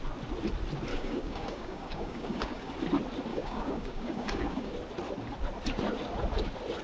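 A rain-swollen stream rushing, with irregular sharp taps of raindrops striking an umbrella.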